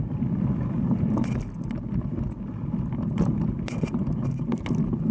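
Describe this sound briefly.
Mountain bike tyre rolling over a dirt trail, heard close from a camera mounted by the front wheel.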